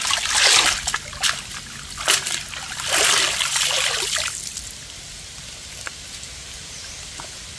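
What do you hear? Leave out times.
Stream water splashing and sloshing as a woven basket of vegetables is rinsed in it.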